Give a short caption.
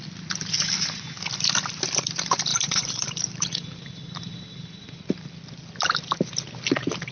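Shallow muddy water and wet mud sloshing and splashing as fish are grabbed by hand and dropped into a plastic basin of live fish.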